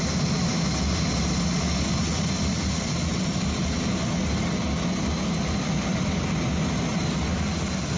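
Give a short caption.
Several Embraer A-29 Super Tucanos' Pratt & Whitney Canada PT6A turboprop engines running on the ground.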